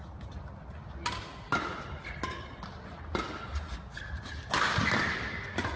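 Badminton rackets smacking shuttlecocks in a fast defensive drill: sharp hits begin about a second in, then come quicker, loudest from about four seconds in.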